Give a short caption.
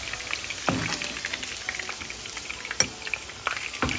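Chicken pieces sizzling and crackling in hot oil in a nonstick frying pan, with a few knocks as a slotted metal skimmer lifts them out.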